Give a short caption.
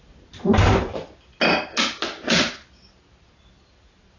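Kitchen handling sounds on a wooden countertop: a string of short clicks, scrapes and knocks from a knife, a spread tub, a plastic cutting board and a ceramic plate being moved and set down.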